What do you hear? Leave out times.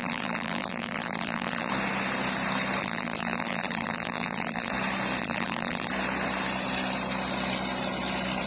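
Caterpillar 518 skidder's diesel engine running steadily close by.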